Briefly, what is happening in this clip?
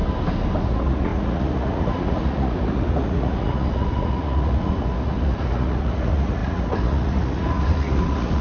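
Moving escalator running with a steady low noise while it is ridden, with a faint high hum that comes and goes.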